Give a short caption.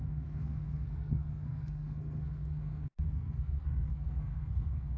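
Steady low rumble and hum of a high-speed train heard from inside the passenger car as it runs along the track.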